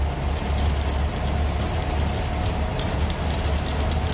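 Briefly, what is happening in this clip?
Scania OmniDekka double-decker bus heard from inside the passenger saloon while driven hard: a loud, steady low engine drone with a faint whine that slowly rises and falls in pitch.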